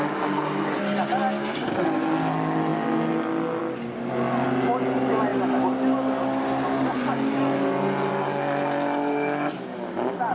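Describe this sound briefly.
Race car engines running hard at full throttle.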